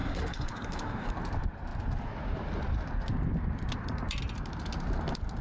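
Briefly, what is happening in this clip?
Steady low rumble of wind buffeting the microphone.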